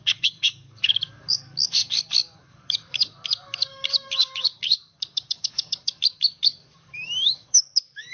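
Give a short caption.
Long-tailed shrike (cendet) singing in the rapid 'ngetet' style.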